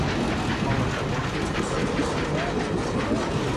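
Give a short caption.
Passenger railroad cars rolling past close by, their steel wheels clicking rapidly over the rail joints over a steady rush of rolling noise.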